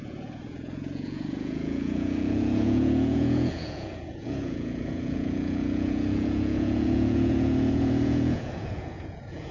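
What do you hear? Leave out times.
Motorcycle engine under way, pulling up through the gears.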